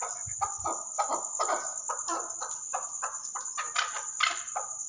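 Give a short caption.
Chukar partridge calling.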